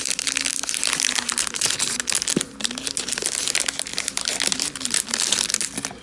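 Thin clear plastic bag crinkling and crackling as hands open it and pull out a small doll shirt; the crinkling is dense and uneven and stops shortly before the end.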